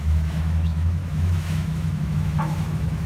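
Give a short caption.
Pilot boat's engines running with a steady low rumble, under wind and sea noise with wind buffeting the microphone.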